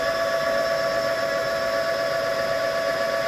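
Three-phase brushless motor, driven by a high-voltage BLDC controller, spinning a Ford F-150 truck alternator at about 1,100 rpm: a steady electric whine made of several held tones.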